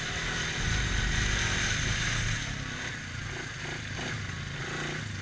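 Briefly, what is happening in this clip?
ATV engine under way on a dirt trail, its pitch rising and falling over and over as the throttle is opened and eased.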